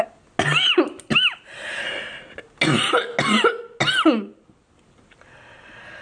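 A woman's coughing fit: two clusters of short, loud coughs, with a breath drawn in between them and a quieter breath near the end.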